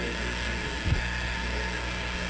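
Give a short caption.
Steady electrical buzz and hum, with a man's voice faint in the background leading a prayer.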